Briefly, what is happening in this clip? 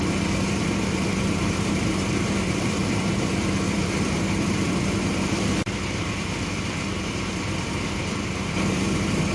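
Small motorized rice threshing machine running steadily, a constant motor hum with a strong low tone over the whir of its drum.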